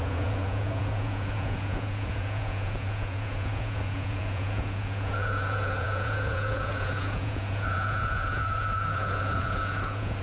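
Mori Seiki ZL-25 CNC lathe running with a steady low spindle hum. From about four and a half seconds in, a boring bar cuts inside the bore of the spinning metal hub, giving a steady high-pitched tone in three passes of about two seconds each, with coolant spray hissing over it.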